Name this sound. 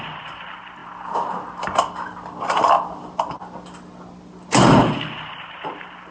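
rifle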